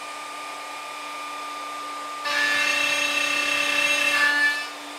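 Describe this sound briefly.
Plunge router with a straight bit.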